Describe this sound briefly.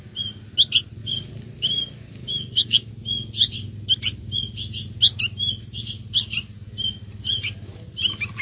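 Young sooty-headed bulbul chirping.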